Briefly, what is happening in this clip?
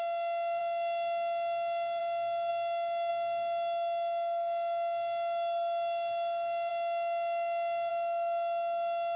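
STH-10 siren sounding the Alert signal: one loud, steady tone held at constant pitch.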